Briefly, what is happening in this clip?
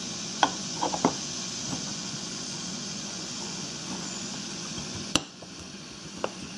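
Scattered clicks, taps and knocks of metal parts being handled as a small electric starter motor's end plate and housing are fitted together, over a steady hum.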